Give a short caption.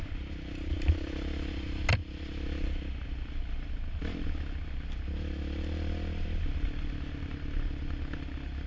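Off-road motorcycle engine running as the bike is ridden over a rough dirt trail, its revs rising and falling with the throttle. Rattles and clatter from the bike over the bumps.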